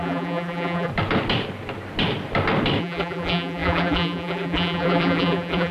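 Diesel's 1894 experimental compression-ignition engine on its first trial run: a hiss builds, then from about half a second in come irregular mechanical clanks and hissing puffs, several a second.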